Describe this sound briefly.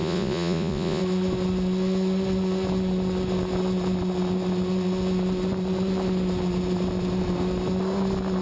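Quadcopter's electric motors and propellers buzzing steadily while it hovers, picked up close by a camera on the frame.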